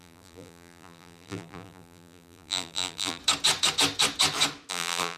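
Cordless drill driving a screw up into the underside of a wooden tabletop to fasten it to the base. The trigger is pulsed in short bursts, about five a second, then held for one last half-second run as the screw seats. A few faint clicks come before it.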